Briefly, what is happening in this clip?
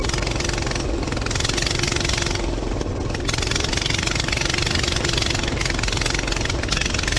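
Go-kart engine idling with a steady chug.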